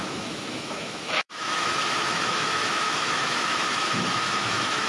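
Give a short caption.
A small wheel loader's diesel engine runs inside the steel shell of a rotary cement kiln, a steady rumble with a held whine.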